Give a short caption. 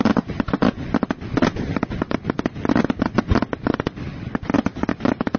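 Daylight aerial fireworks exploding overhead.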